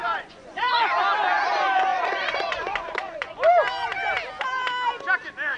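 Many voices of spectators and players shouting over each other at once. The noise dips briefly just after the start, then rises again, with scattered sharp clacks through the middle.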